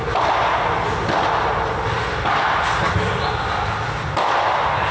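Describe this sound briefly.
Padel rallies.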